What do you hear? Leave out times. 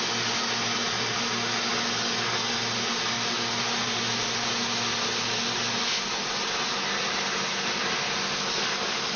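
Plasma cutter torch cutting through steel plate: a steady, loud air-and-arc hiss with a low hum underneath that drops out and comes back.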